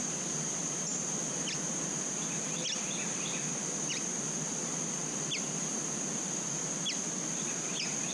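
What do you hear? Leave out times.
A steady high-pitched insect drone runs throughout.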